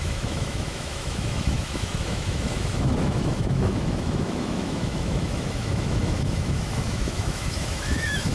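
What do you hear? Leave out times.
Toyota Camry driving slowly through shallow floodwater and debris on a washed-out road, with a heavy low rumble and a few short bird chirps.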